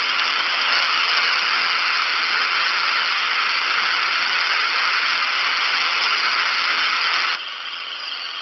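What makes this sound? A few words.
stream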